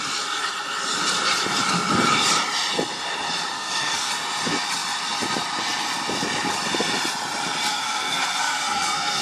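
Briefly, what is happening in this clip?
GWR Large Prairie 2-6-2T steam tank engine working slowly forward, its open cylinder drain cocks hissing steam over irregular chuffs of exhaust, growing louder as it approaches.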